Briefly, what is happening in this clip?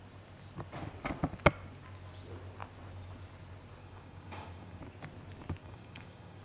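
Rabbit biting and chewing a raw cauliflower floret.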